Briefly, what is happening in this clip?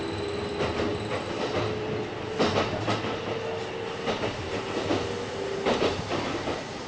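Kintetsu 1031 series electric train heard from inside the car: the traction-motor whine rises slowly in pitch as the train gathers speed.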